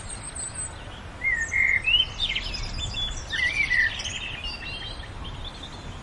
Countryside Blackbird Rhos Wales April 8pm
This one has a very vocal Blackbird finishing off the evening (8pm). All recorded whilst staying in a converted barn in Rhos, Wales. Recorded on my Zoom H4N, there maybe some wind noise in places and maybe a very high flying jet, but mostly it is just the sound of nature. There is a nearby stream in the background too. These are the original uncompressed untreated files.
Hope it is useful to someone